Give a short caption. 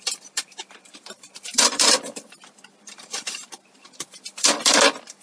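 Workshop clatter of loose pallet boards on a steel workbench.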